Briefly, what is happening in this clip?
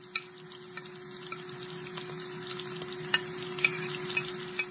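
Diced beef sizzling in hot oil in an electric skillet.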